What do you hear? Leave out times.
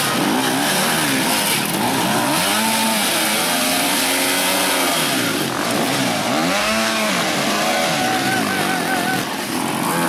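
Several enduro dirt-bike engines running at once, revving up and dropping back in repeated rises and falls of pitch as the riders work over the obstacles, over a constant bed of more bikes.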